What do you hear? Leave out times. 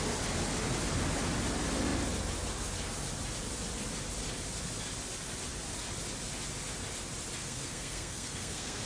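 Ceccato Hydrus Tech gantry car wash spraying water over a van.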